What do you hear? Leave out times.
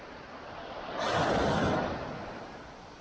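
Small sea waves washing up on a coarse, pebbly shore.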